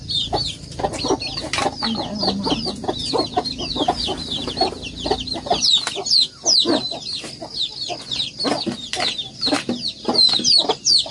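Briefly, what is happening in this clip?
Chickens cheeping.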